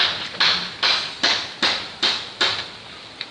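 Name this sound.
animal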